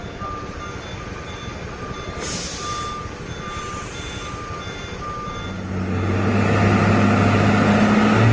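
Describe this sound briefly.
A truck's reversing beeper sounding a steady run of beeps, with two short air-brake hisses.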